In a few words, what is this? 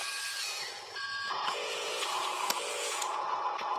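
RC excavator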